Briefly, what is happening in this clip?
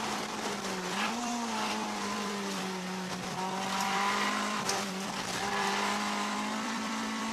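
Honda CRX race car's B20 VTEC four-cylinder engine at racing revs, heard from inside the cabin. It climbs slowly in pitch along a straight and drops sharply several times on shifts and braking, with quick rev blips on the downshifts.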